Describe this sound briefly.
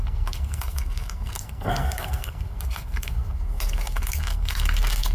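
Thin clear plastic bag crinkling and crackling in the fingers as it is worked open, a run of small irregular clicks and rustles.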